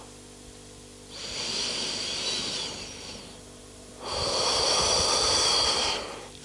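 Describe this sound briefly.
Slow, deep human breathing close to the microphone.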